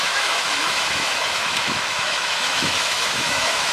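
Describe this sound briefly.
Steady rush of a stream's flowing water.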